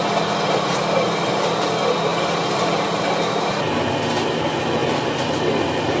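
Commercial dough mixer running: a steady electric motor hum and mechanical rumble as its arm churns a large batch of bread dough in the metal bowl. The hum's pitch shifts slightly about three and a half seconds in.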